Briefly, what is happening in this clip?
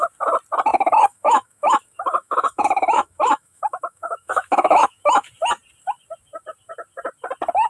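Barred rail (tikling) calling.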